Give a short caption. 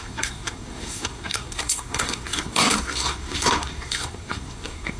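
A person chewing food close to the microphone.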